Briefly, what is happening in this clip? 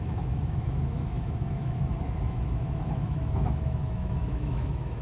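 Cabin noise of an MTR East Rail Line R-Train (Hyundai Rotem electric multiple unit) running at speed: a steady low rumble of wheels on rail, with a faint steady whine above it.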